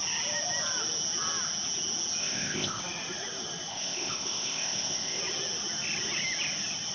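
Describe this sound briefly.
Forest ambience.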